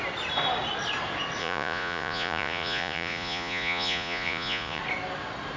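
Several birds chirping: many short, high calls overlapping, several sliding down in pitch, over a steady background hiss.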